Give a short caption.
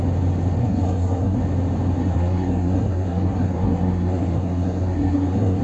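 Scania R500 truck heard from inside the cab while cruising on a motorway: a steady low engine hum with road and tyre noise.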